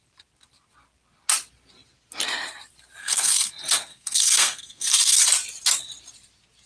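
Brother 260 knitting machine carriage being pushed back and forth over the needle bed in short strokes, clicking and rattling as it is tested against the newly fitted row counter to see whether it trips it. A sharp click comes about one and a half seconds in, then a run of short metallic rattling strokes.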